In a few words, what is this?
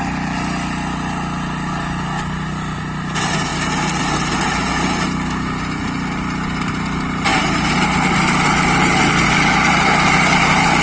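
reaper engine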